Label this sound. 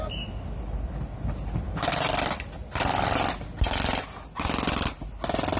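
gel blaster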